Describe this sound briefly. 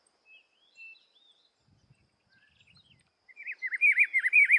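Rufous-browed peppershrike (pitiguari) singing.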